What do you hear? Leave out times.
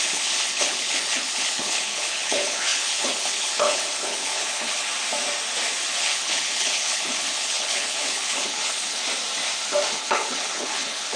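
Wooden spatula stirring and scraping a grated-coconut and jaggery filling around an aluminium kadhai, over a steady frying hiss from the ghee on a low flame, with a few sharper knocks of the spatula on the pan. The filling is being roasted until the jaggery melts.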